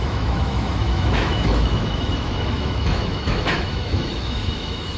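Hiroden Green Mover LEX low-floor articulated tram (car 1007) rolling past on street track: a steady low rumble with a thin high whine. Sharp clacks from the wheels come about one and a half seconds in and twice more around three and a half seconds.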